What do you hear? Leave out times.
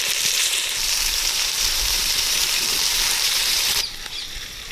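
Shallots, garlic, dried red chillies, tomatoes and whole spices sizzling as they roast in an aluminium pan and are stirred.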